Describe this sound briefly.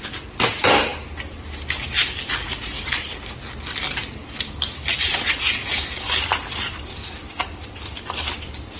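Boiled bamboo leaves being peeled off a rice dumpling: rustling and crackling as the leaves are pulled apart.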